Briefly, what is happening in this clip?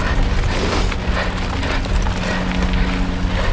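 Mountain bike ridden fast over a rough dirt trail: tyres crunching on loose dirt and the bike rattling with frequent small knocks over bumps, with wind rumbling on the camera's microphone.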